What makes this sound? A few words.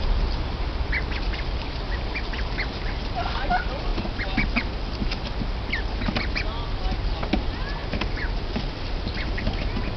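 duckling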